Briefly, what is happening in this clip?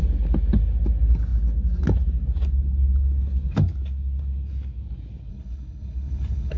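Steady low rumble of a car engine running at idle, with scattered sharp clicks and metallic clinks from work on the car.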